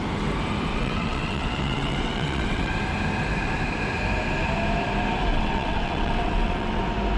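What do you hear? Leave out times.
Hyderabad Metro electric train running at an elevated station, with a steady rumble.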